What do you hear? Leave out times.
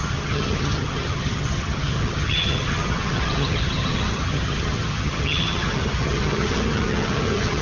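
Honeybees buzzing as they fly around a hive entrance, a soft, wavering hum that swells and fades as single bees pass.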